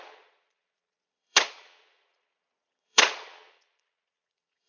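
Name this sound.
pistol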